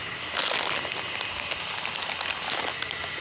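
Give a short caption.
Irregular crackling and clicking close to the microphone.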